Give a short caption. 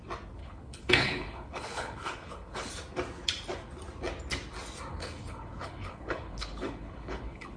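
Close-up chewing of crisp raw vegetables dipped in spicy salad sauce.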